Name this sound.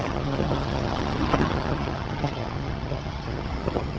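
waves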